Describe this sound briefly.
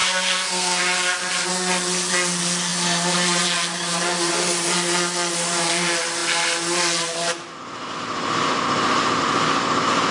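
Tornador compressed-air cleaning gun blowing, a pitched whine over a hiss that rises as it starts.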